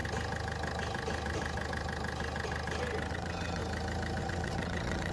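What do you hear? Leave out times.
Ford Fiesta's Duratorq TDCi common-rail diesel engine idling steadily, running smoothly without a misfire on its newly replaced injectors.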